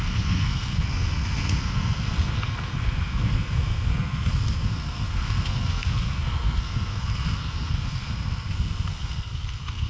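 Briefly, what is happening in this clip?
Wind buffeting the microphone with a dense low rumble, over the hiss and crunch of mountain-bike tyres rolling on loose gravel, with a few sharp ticks of stones.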